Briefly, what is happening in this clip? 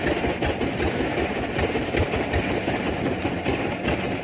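A small fishing boat's engine running steadily under way, a fast, even chugging.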